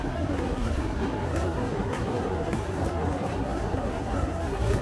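A river tour boat under way: a steady, unchanging low drone with a wash of noise over it.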